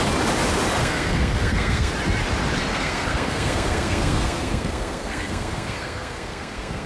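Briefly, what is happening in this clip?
Ocean surf breaking and washing in a steady, dense rush.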